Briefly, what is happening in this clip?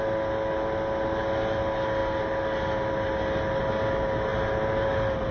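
A motor vehicle running at a steady speed, with a droning engine whine and road and wind rush.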